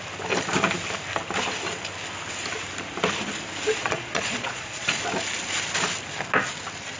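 Battered banana fritters deep-frying in a wide pan of hot oil: a steady sizzle with irregular crackles and pops, the sharpest about six seconds in.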